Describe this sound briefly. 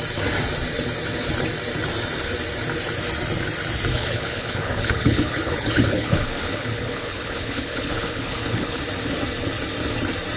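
Kitchen faucet running steadily into the sink, filling it to test whether the freshly snaked drain flows.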